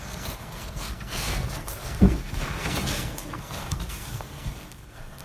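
A hand rummaging through a cardboard box full of foam packing peanuts: an irregular rustling and crackling of the peanuts shifting against each other and the box, with a single dull thump about two seconds in.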